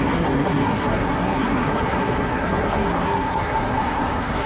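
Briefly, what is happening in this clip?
Street traffic: cars, vans and buses passing on a city road.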